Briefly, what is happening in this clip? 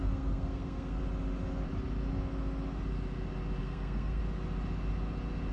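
Excavator's diesel engine running steadily while it works, its tone shifting slightly now and then.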